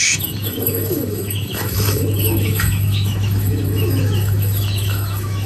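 Domestic fancy pigeons cooing while the cocks puff up and display. There is a short loud hiss about a quarter of half a second in, over a steady low hum.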